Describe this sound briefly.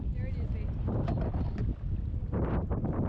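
Wind buffeting the microphone in a loud, steady rumble that swells and eases with the gusts, over choppy water.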